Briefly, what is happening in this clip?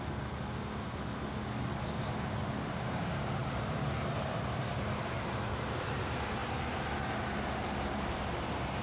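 Small Tohatsu outboard motor running steadily.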